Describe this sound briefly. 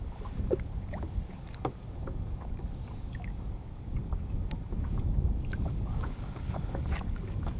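Water lapping and sloshing against the hull of a small flats boat, with scattered small splashes as a bonefish is lowered into the water and released. Wind rumbles steadily on the microphone underneath.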